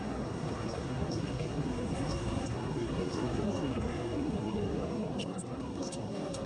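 Ocean surf washing in around the shallows, a steady rush of breaking waves and foam, with a few faint high chirps and a couple of light clicks near the end.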